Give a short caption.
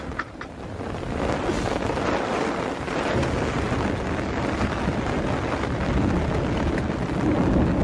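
Thunderstorm: steady, heavy rain with low rolling thunder.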